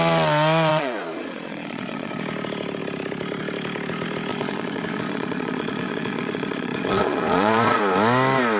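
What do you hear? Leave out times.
Two-stroke chainsaw cutting a felled kapok log.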